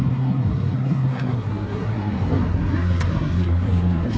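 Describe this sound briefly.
Steady low rumble of a motor vehicle running, with a wash of outdoor traffic noise.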